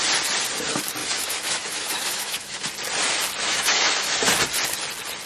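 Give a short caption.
Plastic packaging crinkling and rustling continuously with many small crackles, along with cardboard box flaps scraping and bumping, as an item is dug out of a shipping box.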